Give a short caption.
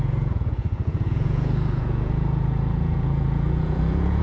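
Small motor scooter engine running as the scooter rides off.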